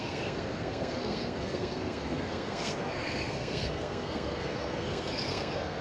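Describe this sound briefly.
Steady background noise of a shopping-mall concourse heard while walking: a constant rushing hum with faint higher sounds now and then.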